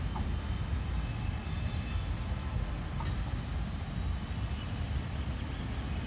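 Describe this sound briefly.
Passenger train rolling away down the track, a steady low rumble of coaches on the rails.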